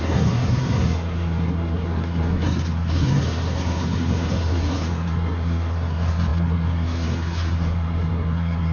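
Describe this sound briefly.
John Deere 2038R compact tractor's diesel engine running steadily at working speed, driving a PTO wood chipper.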